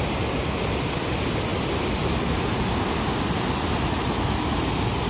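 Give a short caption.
Overflow water from a lake pouring through the openings of a concrete weir and churning in the pool below: a steady, loud rushing.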